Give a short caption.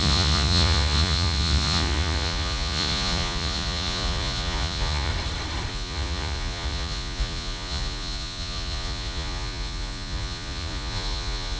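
Heavy wind rushing over the microphone of a motorcycle at speed.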